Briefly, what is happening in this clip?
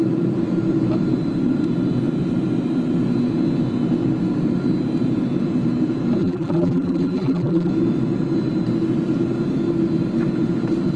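Cabin noise of a Boeing 777-200 airliner in flight, heard from a window seat: the jet engines and the airflow over the fuselage make a steady, unchanging low rumble with faint thin whines above it.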